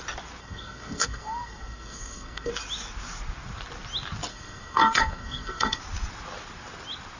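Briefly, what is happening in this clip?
Sharp clacks of a small pan and utensils being handled at a wooden cutting board.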